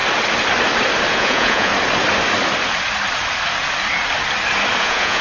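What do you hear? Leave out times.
A faint, steady hiss with no distinct events in it.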